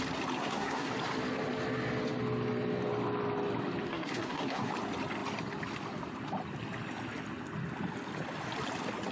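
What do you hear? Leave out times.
Waterside ambience: water splashing and wind, under the low, steady drone of a distant ship's engine.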